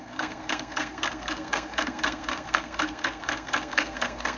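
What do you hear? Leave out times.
Singer 328K sewing machine sewing a straight stitch with twin needles through two layers of cotton muslin: a steady motor hum under a fast, even clatter of needle strokes.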